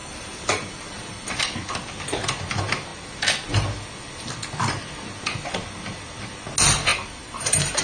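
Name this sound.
machine parts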